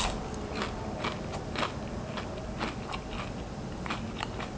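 A person chewing a bite of crispy-breaded spicy chicken nugget: a sharp bite at the start, then a string of soft crunches.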